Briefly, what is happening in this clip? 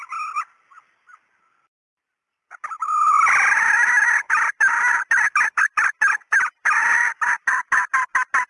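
Female red junglefowl calling.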